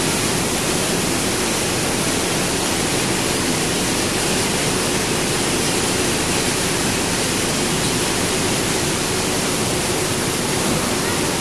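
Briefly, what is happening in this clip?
Steady, unchanging noise of industrial recycling machinery running, an even rushing sound with a faint hum in it.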